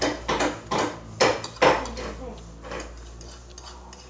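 Metal fork clinking and scraping against a ceramic plate while noodles are eaten from it, several sharp strokes in the first two seconds, then softer ones.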